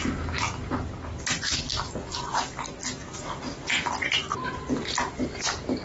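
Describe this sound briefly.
Close-up mouth sounds of a person chewing rice and curry eaten by hand: soft wet chewing with many short lip-smacking clicks.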